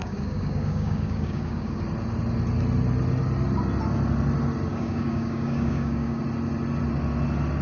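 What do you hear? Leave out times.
Double-decker bus engine heard from the lower deck while the bus is under way.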